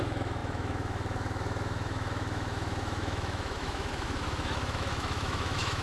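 Yamaha Ténéré 250's single-cylinder four-stroke engine running steadily under the rider, a fast, even low putter, dipping slightly about three and a half seconds in.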